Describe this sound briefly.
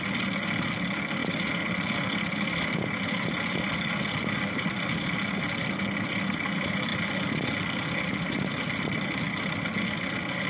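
Longboard wheels rolling steadily over pavement.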